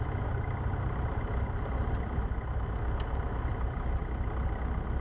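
Cessna 150's Continental O-200 four-cylinder engine and propeller running steadily at low power before the run-up, heard from inside the small cabin as a constant low drone.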